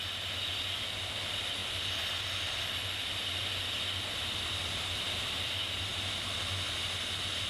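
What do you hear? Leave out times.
Steady rush of airflow over a PIK-20 sailplane in gliding flight, buffeting the tail-mounted camera's microphone: a constant high hiss over a low rumble, with no engine.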